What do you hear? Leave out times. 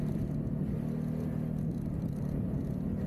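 Vespa GTV 300 scooter's single-cylinder four-stroke engine running under way at a fairly steady speed, its pitch dipping slightly and recovering a few times as the throttle eases and opens.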